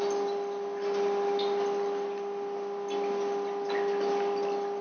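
A sink faucet shut off right at the start, then a steady hum with a few faint drips and light knocks as the rinsed dishwasher food basket is handled and set back in place.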